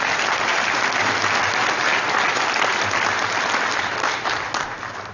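Audience applauding: many people clapping, quickly building to full strength and then fading away near the end.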